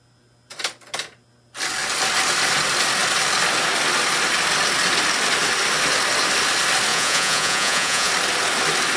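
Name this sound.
toy train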